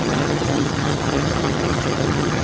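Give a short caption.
Steady rushing hiss of compressed air with a faint steady hum, from a gravity-feed paint spray gun and the paint booth's air system while a motorcycle fuel tank is being sprayed.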